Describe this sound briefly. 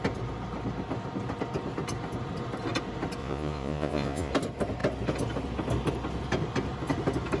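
Small jaw crusher running, its jaw and flywheel knocking in a fast, steady rhythm as rocks crack and grind between the jaw plates.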